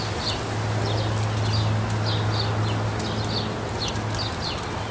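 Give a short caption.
Small songbirds chirping in many short, high notes over an even rustle of breeze through leaves, with a steady low hum underneath.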